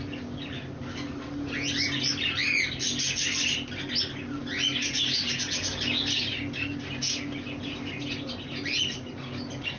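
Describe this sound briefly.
Flock of cockatiels in an aviary, calling over and over with short chirps and squawks that come thicker in two busy stretches, over a steady low hum.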